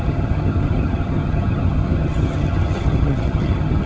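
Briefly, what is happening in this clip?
A Scania R truck's diesel engine idling steadily at a standstill, heard from inside the cab as a low, even hum.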